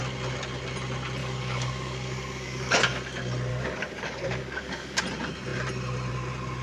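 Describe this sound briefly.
Mahindra tractor's diesel engine running steadily as it pulls a loaded trolley over rough ground. A few sharp knocks sound at intervals through it.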